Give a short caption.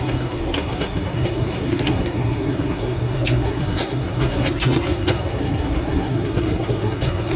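Close-up chewing with the mouth closed: soft, wet mouth clicks and smacks scattered irregularly through, over a steady low background hum.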